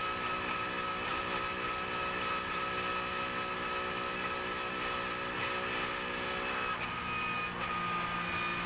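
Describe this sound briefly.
Porsche 991 GT3 Cup race car's flat-six engine at full throttle, heard from inside the cockpit.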